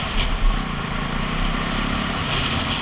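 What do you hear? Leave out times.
Dirt bike engine running under way, its revs rising and falling as it is ridden over a rough track, with wind rushing over the camera microphone.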